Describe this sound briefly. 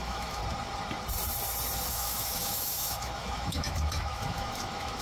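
Flux and solder sizzling under a hot soldering iron held on a wire joint.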